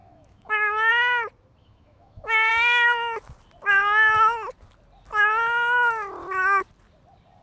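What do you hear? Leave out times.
Domestic cat meowing repeatedly.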